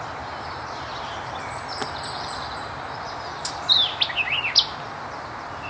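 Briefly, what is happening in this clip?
Songbirds singing over a steady background hiss.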